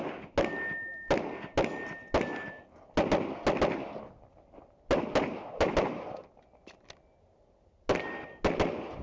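Rapid semi-automatic pistol fire, the shots mostly in quick pairs, with short breaks about four and seven seconds in. A thin, high metallic ring carries on after some shots, from steel targets being hit.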